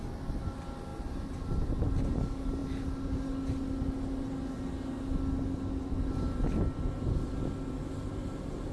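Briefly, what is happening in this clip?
Ship's deck crane running with a steady low rumble and hum as it works a clamshell grab.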